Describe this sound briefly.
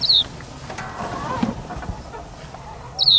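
Mediterranean short-toed lark calling.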